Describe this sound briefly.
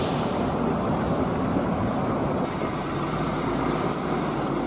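Large coach buses running and pulling past, with a steady engine rumble and road noise.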